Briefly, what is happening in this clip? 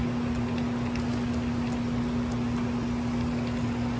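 HO scale model freight train rolling past behind two Kato GP35 diesel locomotive models: a steady hum with faint, irregular ticking of the wheels over the track.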